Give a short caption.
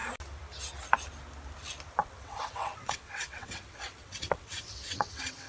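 Kitchen knife slicing raw beef on a wooden cutting board.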